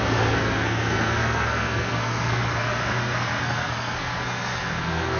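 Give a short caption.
Diesel locomotives at the head of an approaching CSX empty coal train, running with a steady low engine drone.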